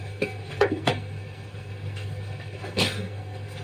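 A steady low hum with several short knocks and clacks of things being handled, the loudest about three seconds in.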